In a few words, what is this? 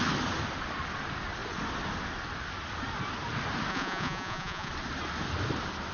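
sea waves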